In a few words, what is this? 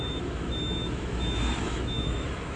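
warning beeper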